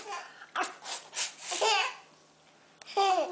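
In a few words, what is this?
toddler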